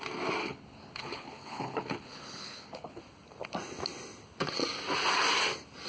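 Several short sniffs close to the microphone, the longest about four and a half to five and a half seconds in, with scattered light clicks from hands handling the plastic bit case.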